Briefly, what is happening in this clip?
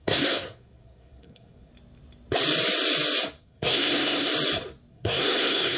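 Airsoft AEG motor pulsed in short bursts, spinning the freshly shimmed helical gear set of a partly assembled Version 3 gearbox.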